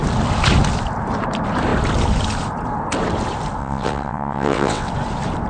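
Slushy ice and water sloshing and squishing in an ice-fishing hole, with a few light knocks, over a low rumble of wind on the microphone.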